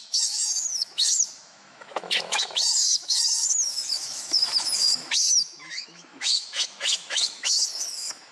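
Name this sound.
monkey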